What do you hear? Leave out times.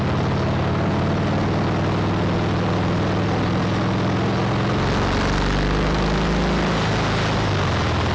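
Motorcycle engine running steadily under way, with heavy wind noise on the camera microphone.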